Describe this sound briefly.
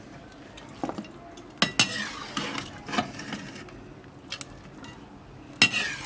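A spoon clinking and scraping against a cooking pot in scattered, irregular strokes as boiled jackfruit pieces are lifted out of the cooking water.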